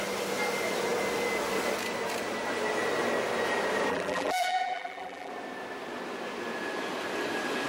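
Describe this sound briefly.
Passing SNCF trains hauled by CC 72100 diesel locomotives: a steady running noise of coaches rolling by.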